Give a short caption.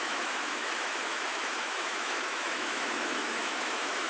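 Storm rain falling steadily, an even rushing noise with no thunder.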